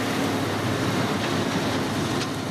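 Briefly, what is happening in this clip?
New Holland TM165 tractor's six-cylinder diesel running steadily under load, pulling a New Holland BigBaler 1290 large square baler as it bales wheat straw. In the latter part the baler's machinery adds irregular clanks and knocks.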